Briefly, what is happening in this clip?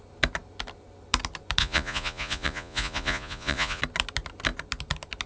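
Keychron V3 plastic tenkeyless mechanical keyboard, stock, with Akko Matcha Green linear switches and PBT keycaps, typed on at a fast, steady pace: a dense run of keystrokes with a few short pauses. Its internal silicone pad seems to mute some of the noise.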